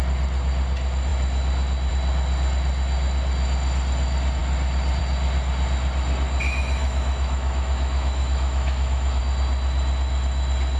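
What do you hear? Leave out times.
Norfolk Southern EMD SD60E diesel locomotive No. 911 rolling slowly past, its engine running with a loud, steady low drone and a faint high whine.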